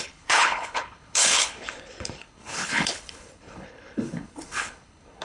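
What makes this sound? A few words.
power drill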